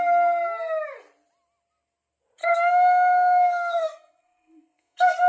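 A dog poisoned by a toad howling three times, each a long, steady cry of about a second and a half that drops in pitch at its end.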